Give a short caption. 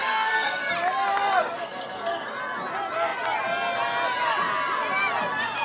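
Many spectators shouting and cheering at once, with high-pitched voices overlapping.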